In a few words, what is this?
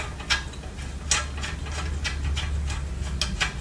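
bolt tightening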